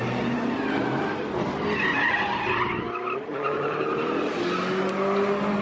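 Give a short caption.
A car sliding on asphalt: engine held at high revs, its pitch rising and falling, over a steady hiss of skidding tyres.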